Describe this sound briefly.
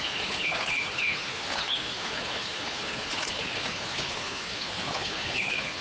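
Small songbirds chirping and singing, with short runs of quick repeated notes, over a steady background hiss of forest ambience.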